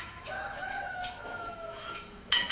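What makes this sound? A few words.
spoon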